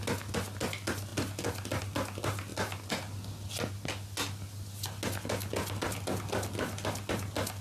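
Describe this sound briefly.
A tarot deck being shuffled by hand and cards laid down on a table.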